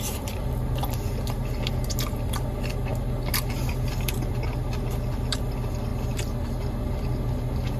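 Close-up biting and chewing of a folded Papadia pizza-dough sandwich: a bite at the start, then wet chewing with many small clicks. A steady low hum runs underneath and grows a little louder about half a second in.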